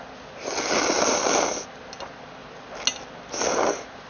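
Ramen noodles slurped loudly in one long pull about a second in, then a second, shorter slurp with the metal bowl held at the mouth.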